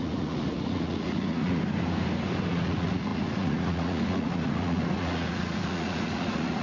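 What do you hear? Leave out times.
A Class 66 diesel locomotive draws closer and passes with a freight train.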